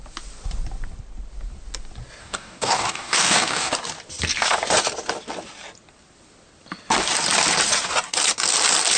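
Tissue and packing paper crinkling and rustling as it is handled in an open cardboard box, in two spells with a brief pause a little past halfway. A low rumble of the camera being moved comes first.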